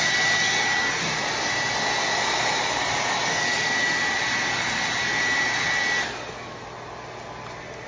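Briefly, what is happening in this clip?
Hand-held hot-air blower running steadily with a thin whine, heat-shrinking a cellophane gift-basket wrap.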